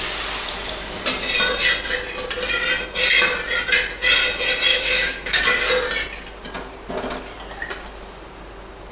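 Cooked dal poured into a pan of hot spice tempering, hissing loudly as it lands, followed by a metal spoon repeatedly clinking and scraping inside an aluminium pressure cooker and a steel ladle knocking against the pan. The clatter dies down about halfway through, leaving a few soft knocks.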